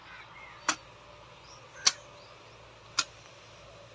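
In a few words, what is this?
hoe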